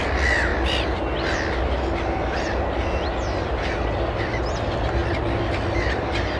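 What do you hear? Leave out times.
Black-headed gulls calling: many short, harsh calls overlapping without pause, over a faint steady low hum.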